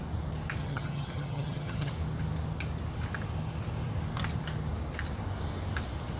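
Scattered, irregular drips of water falling from the storm-soaked trees onto leaves, over a steady low rumble of wind.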